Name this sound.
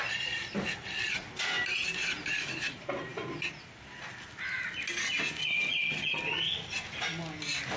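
rooster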